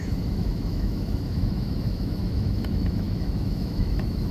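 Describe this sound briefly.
Steady low rumble of an airliner's cabin while it taxis, the jet engines running at low taxi power, with a faint steady high whine above it. A few light clicks come through.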